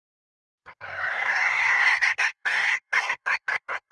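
Female junglefowl calling: after about a second of silence, one long call that rises in pitch at its start, then a quick string of short clucks. A hen's mating call, the kind used as a lure to bring in cock birds.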